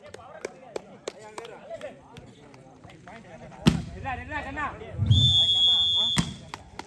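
Volleyball players' voices and light knocks between rallies, with a sharp thud of the ball about halfway through. Near the end a steady high whistle-like tone sounds for about a second, followed by a sharp smack.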